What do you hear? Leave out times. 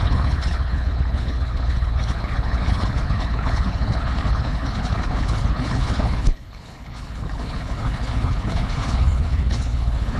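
Heavy truck's diesel engine running hard under load while its wheels spin in deep snow.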